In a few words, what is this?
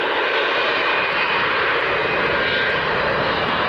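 jet airliner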